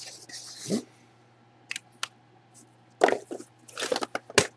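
Marker scratching across a cardboard box for about a second. Then the box is handled, with scattered cardboard rustles and clicks and a sharp click near the end.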